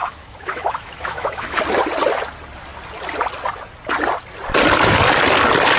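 A shallow rocky creek rushing steadily, cutting in suddenly about four and a half seconds in. Before it comes a quieter stretch of scattered, irregular sounds from the orca show clip.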